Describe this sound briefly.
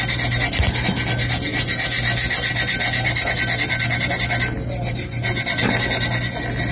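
Fingertips rubbing loose holographic glitter into a glue-coated tumbler: a dry, scratchy brushing that flattens the glitter onto the cup.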